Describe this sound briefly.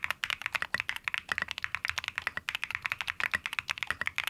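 Fast typing on a ZIPPO custom mechanical keyboard with SA-profile keycaps on JWK SOTC switches, an aluminium plate and PORON and IXPE foam inside, in a rapid stream of key clacks.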